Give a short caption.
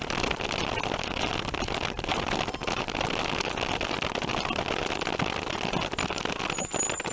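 Bicycle rolling fast over a bumpy dirt and grass track: steady tyre noise with constant rattling and knocking from the bike over the ruts.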